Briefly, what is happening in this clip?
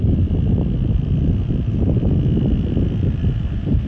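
Low wind rumble buffeting the microphone.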